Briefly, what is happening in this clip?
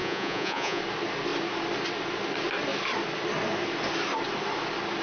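Metal drywall knife scraping joint compound across a plaster ceiling in many short, irregular strokes with small clicks of the blade, over a steady background hum.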